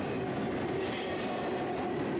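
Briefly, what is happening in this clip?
Double-stack intermodal container cars of a freight train rolling past steadily: a continuous rumble and clatter of steel wheels on rail, with a few sharp clicks and a thin, steady wheel squeal over it.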